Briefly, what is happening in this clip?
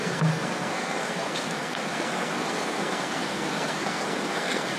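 Rushing water of a shallow, rocky mountain river running over stones.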